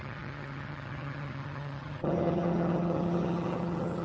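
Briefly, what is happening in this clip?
A vehicle engine running steadily.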